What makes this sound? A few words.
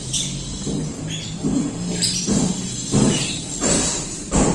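ambience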